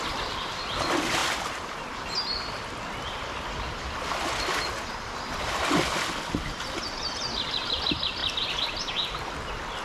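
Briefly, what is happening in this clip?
A river flowing steadily.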